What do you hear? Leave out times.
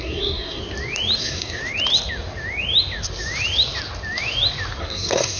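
A bird calling.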